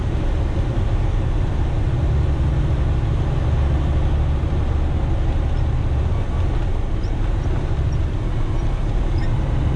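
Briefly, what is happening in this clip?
Western Star tipper truck's diesel engine and road noise heard from inside the cab while cruising on the motorway: a loud, steady low rumble.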